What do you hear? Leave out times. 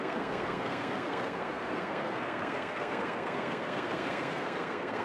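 Steady rushing of wind and surf, an even noise with no distinct events.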